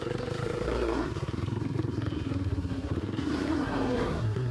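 Enduro motorcycle engine running close by as the rider works it through a muddy gully, with a quick rise and fall of revs a little past three seconds in.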